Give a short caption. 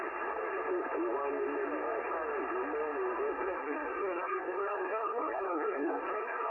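A pileup of distant CB stations talking over one another on 27.385 MHz lower sideband, received over long-distance skip and heard through a transceiver's speaker. The overlapping voices come with several steady whistle tones and background hiss, all with the narrow, thin sound of a sideband receive filter.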